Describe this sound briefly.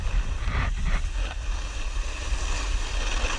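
Wind buffeting a GoPro microphone during a snowboard run, a steady low rumble.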